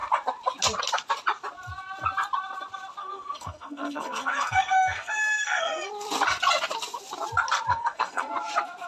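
A large flock of caged chickens clucking and calling over one another without a break.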